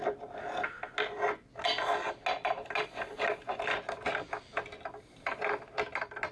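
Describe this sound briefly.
T-handle 6mm hex wrench turning a screw out of the stringing machine's metal turntable: a quick run of metal clicks and scrapes, coming in short bursts as the wrench is turned and re-gripped.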